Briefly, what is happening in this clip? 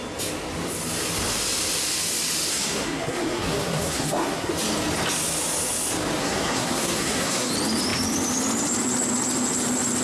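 Automatic toilet-paper rewinder running with a steady high whine over a hum.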